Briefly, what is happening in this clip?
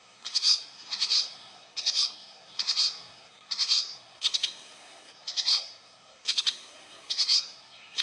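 Burmese shrike calling.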